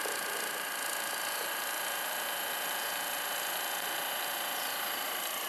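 Hypervolt percussion massage gun with its round ball head running steadily, pressed into the thigh muscle: an even motor whir with a few thin high tones.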